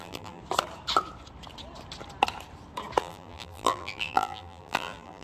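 Pickleball paddles striking a hollow plastic pickleball in a fast volley exchange: about eight sharp pocks, roughly one every half second to second.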